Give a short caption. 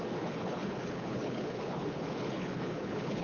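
Several ice-racing motorcycles running hard around the track, their engines merging into a loud, steady din.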